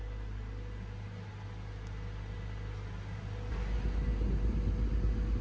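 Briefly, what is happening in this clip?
A 1999 Honda Civic Si EM1's 1.6-litre DOHC VTEC four-cylinder idling steadily, just fitted with a new timing belt, tensioner, water pump and idle air control valve, and running smoothly after the service.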